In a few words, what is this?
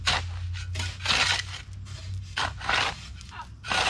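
shovel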